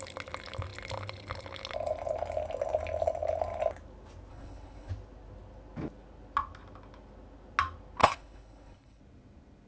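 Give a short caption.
Light clinks and taps as loose black tea goes into a glass teapot.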